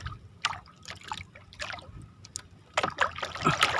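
Wooden paddle strokes splashing in the sea beside a small outrigger canoe, growing denser from about three seconds in. Before that come a few scattered short splashes and knocks.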